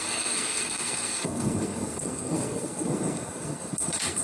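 Light rain falling steadily, with a low rumble of thunder building from about one and a half seconds in. Two sharp clicks come near the end.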